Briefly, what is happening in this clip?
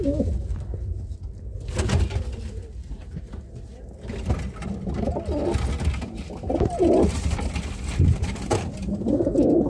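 Domestic pigeons cooing, with repeated low, warbling coos.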